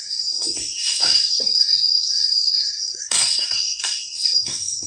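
Night chorus of crickets and other insects, a steady high-pitched trill, with shorter repeated chirping notes below it. Scattered rustles and knocks sound over it, the sharpest about three seconds in.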